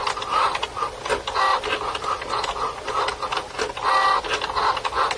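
Cricut Joy cutting machine cutting vinyl on its mat: its motors whir in short, irregular bursts as the blade and mat move, with a longer burst about three and a half seconds in and light ticks between.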